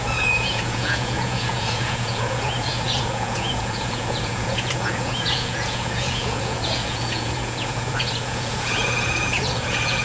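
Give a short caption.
Birds in an aviary calling: scattered short calls throughout, and a raspy call repeated several times late on, over a steady low hum.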